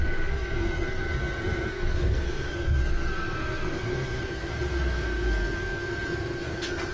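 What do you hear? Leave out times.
Light-rail tram heard from its driver's cab, running slowly: the wheels rumble and thump over rail joints and points, under a steady electrical whine.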